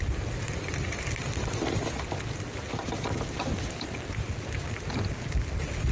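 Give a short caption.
Chicken pieces sizzling in a frying pan on a wood stove: a steady frying hiss with scattered short pops and crackles.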